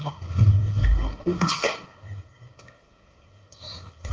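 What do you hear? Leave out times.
Banana leaves being handled and folded, crackling and rustling, with a spoon scraping and tapping in a plastic bowl as tofu filling is scooped onto the leaf.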